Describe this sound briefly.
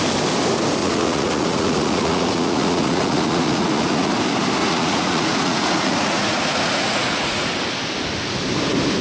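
Wind buffeting the camera's microphone.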